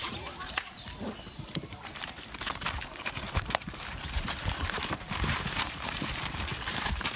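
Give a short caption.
Plastic snack packets crinkling and rustling as a group of monkeys handle and tear at them, over steady outdoor background noise.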